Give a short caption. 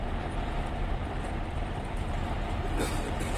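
Vehicle engine idling steadily, a low even hum with a faint steady tone above it.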